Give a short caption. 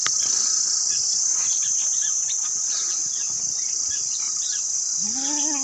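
Steady high-pitched chirring of insects, with scattered faint rustles and clicks in dry grass.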